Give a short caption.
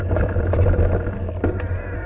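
Heavy wind rumble on the microphone of a camera mounted on a mountain bike riding fast over a dirt trail. Frequent small rattles and knocks come from the bike jolting over the rough ground.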